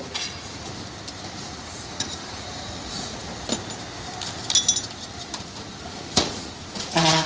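Metal tools clinking and knocking as they are handled in a bucket, over a steady hum of street traffic; a ringing clink about four and a half seconds in and a sharp knock near the end, followed by a short pitched sound.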